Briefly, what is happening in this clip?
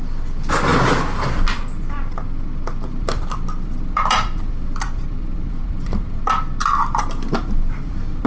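Packaging torn open and crinkled as a sealed trading-card box is unwrapped, with scattered light clicks and knocks from cards and cardboard being handled.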